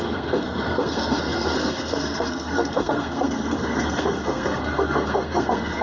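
Railroad turntable turning with a diesel locomotive on it: a steady engine idle under repeated clanks and knocks, about two or three a second, from the bridge and its wheels rolling around the pit rail.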